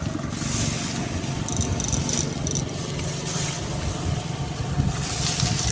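Steady low, rough buzzing from a backpack electrofishing rig's battery-powered shocker while its probes are swept through the water, with a few faint high beeps or chirps.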